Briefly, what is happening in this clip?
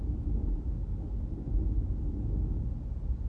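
Car driving along a road.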